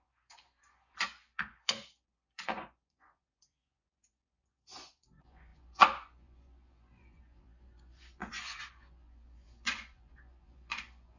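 Kitchen knife chopping garlic cloves on a wooden cutting board: separate, unevenly spaced knocks of the blade on the board, the loudest about five and a half seconds in.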